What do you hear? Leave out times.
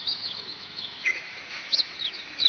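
A large flock of feral pigeons cooing and flapping their wings as they feed.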